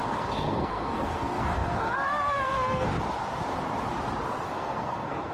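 Steady rush of dual-carriageway traffic passing below: tyre and engine noise of cars going by. From about two seconds in, a brief pitched tone, slightly wavering, sounds over it for about a second and is the loudest part.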